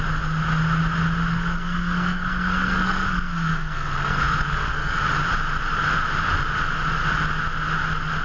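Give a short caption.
Mazda MX-5's four-cylinder engine pulling steadily on the open road.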